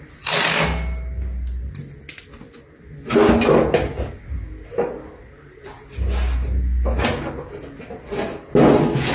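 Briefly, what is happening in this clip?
Tape being pulled off its roll and pressed along a new rocker panel: short ripping pulls and rubbing.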